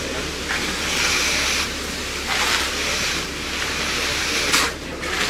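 Repeated scraping strokes of a hand tool dragged across wet concrete: a hissy rasp that starts sharply and lasts about a second each time, coming again every second or two.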